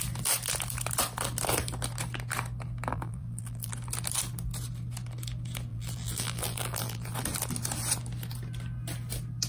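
Packaging for an album film card being torn open and crinkled by hand: a dense run of sharp crackles for the first couple of seconds, then scattered rustles and a few louder crinkles.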